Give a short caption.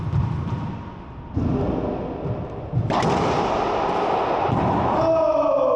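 Racquetball being struck by racquets and rebounding off the court walls and floor during a rally.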